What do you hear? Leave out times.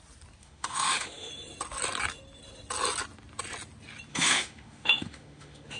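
Steel bricklaying trowel scraping mortar along a course of blue engineering bricks, in a run of short, irregular scrapes and taps of the blade on the brick.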